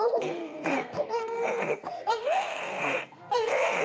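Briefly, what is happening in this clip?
A toddler laughing in repeated bouts of giggles and breathy laughs.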